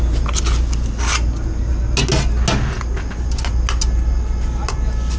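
A metal serving spoon scraping and clinking against a large cooking pot and plates as rice khichuri is dished out. The sharp clinks are scattered, the loudest about two and a half seconds in, over a steady low hum.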